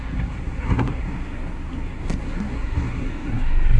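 Car cabin noise in slow traffic: a steady low engine and road rumble with a couple of light clicks, the rumble growing louder about three and a half seconds in.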